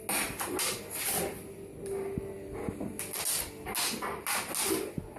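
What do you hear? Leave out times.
A large Bullmastiff x Dogue de Bordeaux snapping its jaws at bubbles. Its teeth make sharp clacks that come in irregular clusters.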